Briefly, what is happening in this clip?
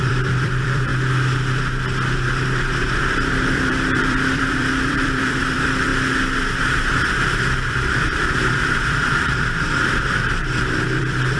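BMW 2002's four-cylinder engine running hard on track, its note rising and falling in pitch through the lap. A constant rush of wind over the bonnet-mounted camera's microphone runs beneath it.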